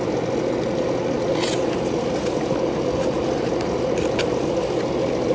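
A steady background hum, with a few faint paper rustles and clicks as a page of a picture book is turned by hand.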